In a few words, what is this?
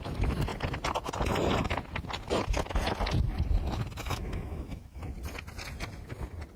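plastic sleeves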